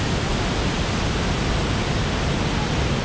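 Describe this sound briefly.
Floodwater of the Orange River pouring over Augrabies Falls: a loud, steady, unbroken rush of thundering water.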